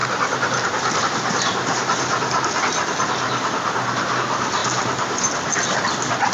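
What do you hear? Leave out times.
Dogs panting as they play-wrestle, faint.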